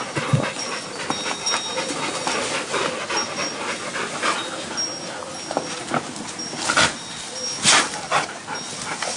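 A dog panting, faint and steady, with two sharp knocks about a second apart near the end.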